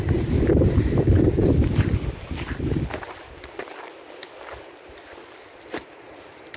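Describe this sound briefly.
Footsteps of someone walking on grass.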